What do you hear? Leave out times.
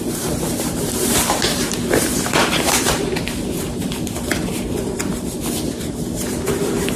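Nitrile gloves being pulled on over knit cotton gloves: faint rustling and rubbing of the thin rubber.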